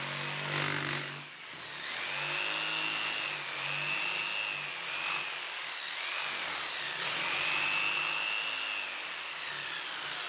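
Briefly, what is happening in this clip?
Ryobi corded jigsaw cutting through plywood, the motor running loudly with its pitch rising and falling as the blade works.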